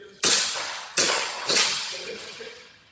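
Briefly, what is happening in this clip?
Three sharp handgun shots.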